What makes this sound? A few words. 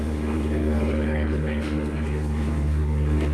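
engine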